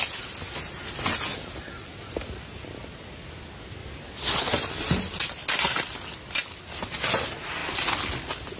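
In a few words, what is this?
rustling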